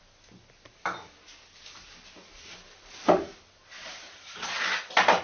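Kitchen utensils clattering as a knife, chayotes and a steel bowl are handled on a floor: a knock about half a second in, a louder knock midway, then a short run of clinks and scrapes near the end.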